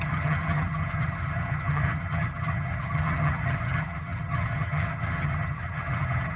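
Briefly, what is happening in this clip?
Steady, unbroken low rumble of a bicycle ride as picked up by a bike-mounted GoPro, with an even hum and no sudden sounds.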